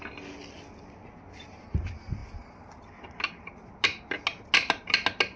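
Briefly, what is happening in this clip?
Steel engine parts clinking and clattering against each other as a broken connecting rod is worked loose from the crankshaft of a seized 1.6 GDI engine.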